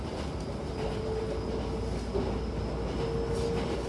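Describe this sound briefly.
Hankyu 9000-series electric train heard from inside the car while running.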